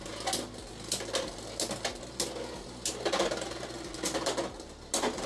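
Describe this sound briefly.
Two Beyblade X spinning tops whirring and rattling in a plastic stadium, with repeated sharp, irregular clacks as they collide.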